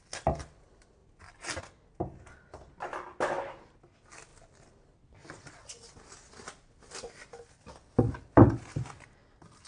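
Kitchen handling sounds: scattered knocks, clicks and rustling as utensils and wrapping are handled, with a couple of heavier thumps about eight to eight and a half seconds in.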